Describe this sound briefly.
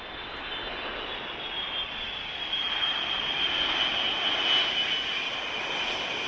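Boeing KC-135R Stratotanker's four CFM56 turbofans on landing approach, growing steadily louder as the aircraft nears.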